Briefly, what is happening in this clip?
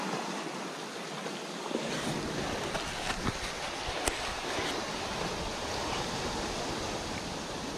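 Sea waves washing and splashing against shoreline rocks.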